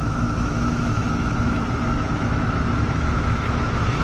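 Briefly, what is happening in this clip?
Pickup truck engine idling with a steady low rumble, under a steady high drone of cicadas.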